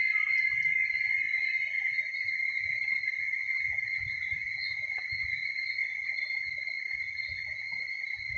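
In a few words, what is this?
insects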